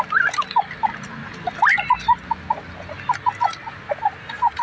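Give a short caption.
A group of guinea pigs making many short squeaks and chirps while eating lettuce.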